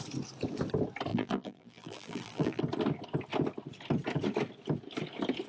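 Crab trap being handled at a boat's side: a dense run of clattering and knocking, with water dripping and splashing.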